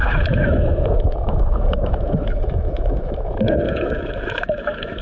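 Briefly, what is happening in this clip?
Water gurgling and sloshing around a camera held just under the surface, a steady muffled rush with a few brief louder surges.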